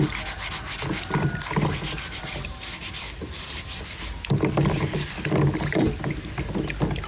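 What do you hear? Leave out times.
Water splashing and sloshing in a plastic basin as hands scrub eggs clean, with the eggs rubbing and knocking together.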